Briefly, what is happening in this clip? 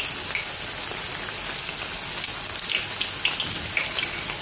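Chakli deep-frying in hot oil in a stainless-steel pan.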